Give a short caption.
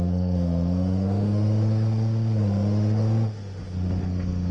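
Site dumper's diesel engine under load as it is driven along a road.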